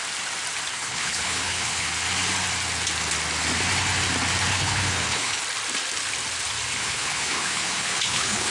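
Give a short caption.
Lifted Dodge Ram pickup's engine working under load as it crawls over rocks in a creek.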